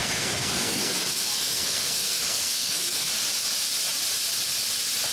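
Steady hiss of steam venting from the standing L-class steam locomotive L-3055, taking over about a second in from the low rumble of a passing electric train's carriages.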